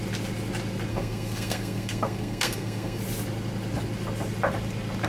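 Scattered light clicks and knocks from cans and a spice packet being handled, over a steady low hum.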